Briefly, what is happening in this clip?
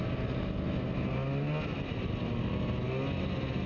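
Arctic Cat Jag 440 snowmobile's two-stroke engine running under way. The engine note climbs and drops with the throttle several times.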